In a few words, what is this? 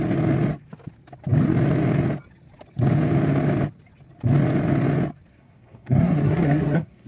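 serger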